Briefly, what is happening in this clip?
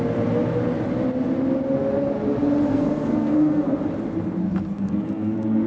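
Ferrari F12's V12 engine running at low revs in slow traffic: a steady low drone whose pitch rises and falls slightly as the car moves off and eases along.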